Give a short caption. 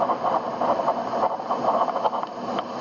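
Stylus writing a word on a tablet screen.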